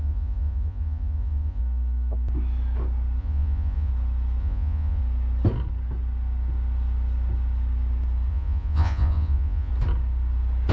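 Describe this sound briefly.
Wood-Mizer LT15 Wide band sawmill's engine running steadily.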